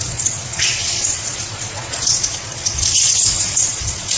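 Green chillies and asafoetida sizzling and crackling in hot ghee in a small steel tadka pan as the tempering fries, with one sharp click near the end.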